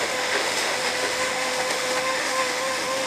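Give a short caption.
Electric blender grinding fresh coconut, green chillies, cumin and curry leaves with a little water into a fresh coconut-milk paste.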